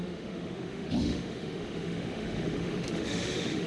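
A pause in a live recitation amplified through a PA system: a steady low rumble and hiss from the open microphone and hall, broken about a second in by one short, loud thump on or into the microphone.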